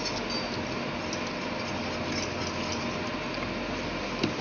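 Scattered light clinks and taps of a glass bowl and utensils being handled on a table, over a steady background hum.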